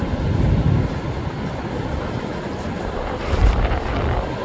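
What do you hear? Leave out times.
Heavy surf breaking against concrete tetrapod breakwater blocks: a continuous low rumbling roar of waves and spray.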